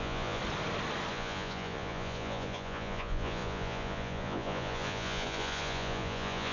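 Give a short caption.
Wind and sea rushing past a sailing catamaran under way in rough water, with wind buffeting the microphone.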